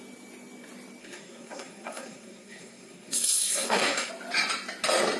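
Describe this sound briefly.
Pressure cooker lid being fitted and closed on the metal pot.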